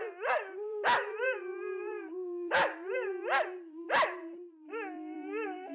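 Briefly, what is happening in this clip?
Australian shepherd howling along in a string of short yelping howls, each rising and falling in pitch, about a dozen in all, over a long held note that slowly steps down in pitch.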